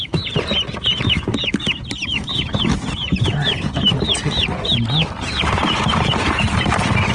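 Young chickens peeping steadily: high, falling cheeps, several a second. Under them are bumps and rustling from handling, and the rustling grows louder in the last two seconds.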